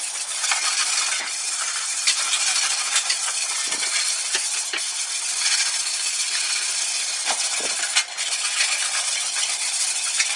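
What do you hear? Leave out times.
A hand-held sanding block scrubbed back and forth over the bare steel of a Triumph Spitfire front valance.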